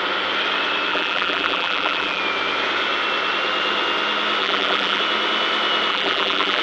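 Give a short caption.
Simulated truck diesel engine sound from an RC model truck's onboard sound module, played through a small speaker with no deep bass, running steadily with revs dipping and rising.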